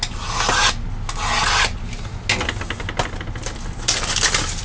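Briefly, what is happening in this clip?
A sealed trading-card hobby box being handled and its shrink-wrap slit with a green-handled cutter.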